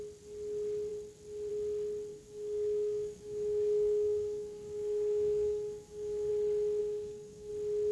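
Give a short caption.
Metal singing bowl sung by rubbing a wooden mallet around its rim: a steady, pure hum with faint higher overtones.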